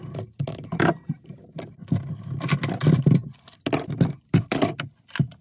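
Bar clamps being fitted and tightened around a stack of small wooden offcuts, with a fast, irregular run of clicks, knocks and clatters of wood and metal clamp parts.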